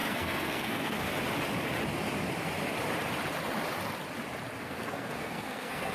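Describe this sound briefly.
Sea surf breaking and washing through shore rocks, a steady rushing of foaming water, with wind buffeting the microphone.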